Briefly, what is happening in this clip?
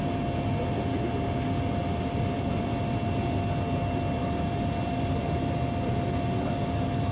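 Steady jet-turbine whine and rush from the parked Airbus Beluga XL, holding two constant high tones at an unchanging level while its upper cargo door is open.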